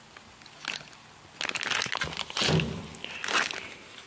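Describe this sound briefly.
Plastic packaging bags crinkling as bagged parts, among them a wiring harness, are handled in a foam-lined box: irregular crackles and rustles.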